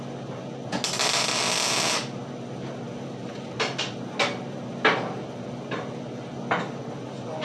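A short weld on steel: about a second of steady crackling arc hiss that starts and stops abruptly. It is followed by several sharp knocks and clinks as the steel pieces are handled on the table.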